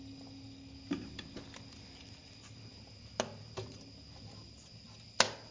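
Split wood logs being set onto the fire in an offset smoker's steel firebox: a few sharp knocks of wood on metal at uneven gaps. The metal's ringing from an earlier hit fades out about a second in.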